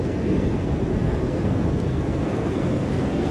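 Ocean surf washing up a sandy beach: a steady, even rush of breaking waves and foam.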